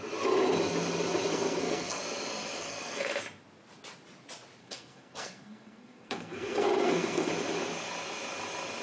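Rockwell vertical milling machine's motor and belt drive started twice, each time running for about three seconds and then shutting off. Each start opens with a loud burst of vibration that then settles to a steady run. The caption calls it a nasty vibration at startup, which the owner puts down to the problem with the continuous V-belt.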